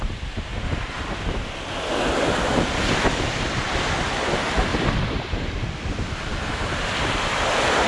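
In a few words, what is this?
surf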